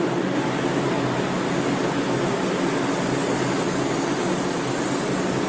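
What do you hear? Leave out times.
Steady rushing airflow of a paint spray booth's ventilation.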